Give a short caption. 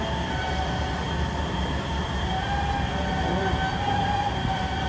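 Alstom NS-16 rubber-tyred metro train running at speed between stations, heard from inside the car: a steady low rumble with a whining tone that wavers in pitch.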